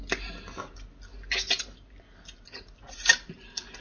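Close mouth sounds of a person eating soup and fufu by hand: wet chewing with a scatter of short, sharp lip smacks, the loudest a little past three seconds in.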